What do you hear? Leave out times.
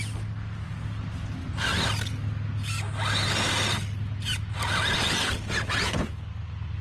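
Redcat Gen8 RC rock crawler's electric motor and geared drivetrain humming low and steady at crawl speed, with repeated short scrapes and knocks as its tyres and chassis grind over the rocks.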